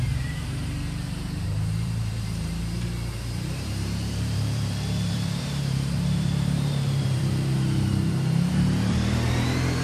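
Kawasaki Brute Force 750 ATV's V-twin engine driving around, its pitch rising and falling with the throttle, getting a little louder near the end.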